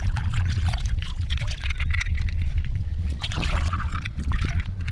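Seashells being swished and rinsed by hand in a shallow pool of water, with irregular splashing and sloshing, over a steady low rumble.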